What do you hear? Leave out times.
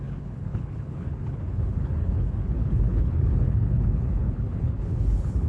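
Low, steady rumble of a car driving slowly on a dirt road, its tyres and engine heard from the cabin, with some wind on the microphone.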